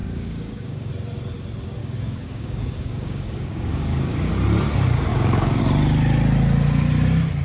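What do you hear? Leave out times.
A motor vehicle passes by over a low traffic rumble.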